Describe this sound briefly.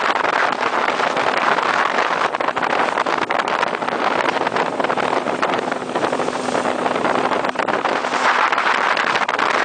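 Small motorboat running under way: a steady low engine hum under heavy wind rushing over the microphone.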